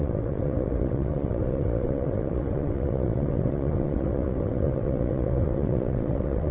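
Steady road and engine rumble inside the cabin of a moving passenger van on a freeway.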